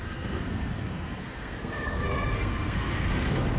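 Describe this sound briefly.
Wind rushing over the microphone of a SlingShot ride capsule in about four gusts as it swings and bounces on its cords, with the riders laughing and squealing.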